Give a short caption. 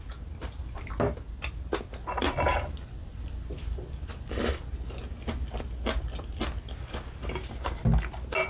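Close-up mukbang eating sounds: chewing and slurping mouthfuls of tuna bibimbap, with wooden chopsticks and a wooden spoon clicking and scraping against a metal bowl.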